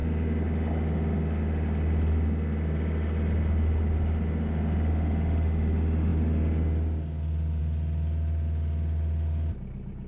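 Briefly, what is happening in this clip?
Tractor engine running steadily with a strong low hum.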